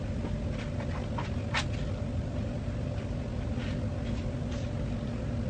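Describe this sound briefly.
Room tone: a steady low hum with a faint constant tone, and a few soft clicks.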